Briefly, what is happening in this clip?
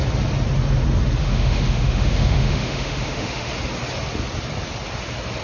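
Wind buffeting the microphone on an open boat deck over a boat's engine running and waves washing along the hull.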